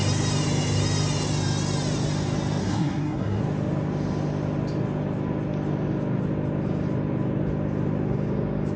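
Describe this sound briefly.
Hoover-built Teco 9 kg front-loading washing machine running, its motor giving a steady low hum as the drum turns.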